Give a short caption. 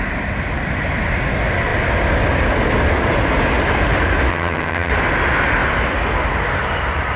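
A train passing by.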